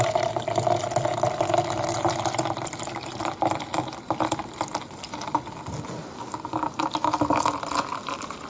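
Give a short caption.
Coffee-milk and egg flan mixture poured in a steady stream from a saucepan through a fine mesh strainer into a plastic jug, splashing and trickling as the custard is strained.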